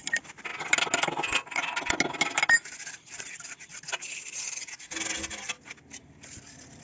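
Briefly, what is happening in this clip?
Slag being cleaned off fresh welds on a steel pipe with a chipping hammer and wire brush.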